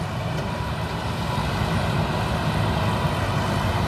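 Tractor engine running with its mounted electrostatic air-blast sprayer working, the sprayer's fan blowing, getting steadily louder as it comes closer.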